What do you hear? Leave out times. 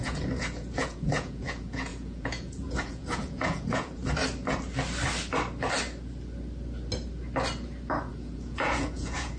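Kitchen knife chopping raw peeled shrimp on a wooden cutting board.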